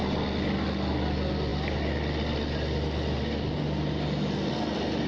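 A passenger train rolling slowly along a platform, heard from an open coach door: a steady low hum over a continuous running rumble.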